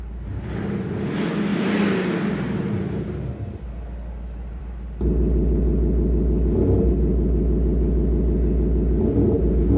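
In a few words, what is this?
car exhaust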